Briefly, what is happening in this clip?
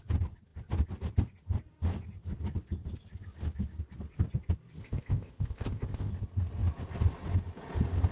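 A large 500-litre plastic water tank being shoved and handled: a run of irregular knocks and thumps.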